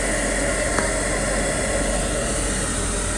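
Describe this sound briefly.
Hand-held hair dryer running steadily: an even airy hiss with a faint whine.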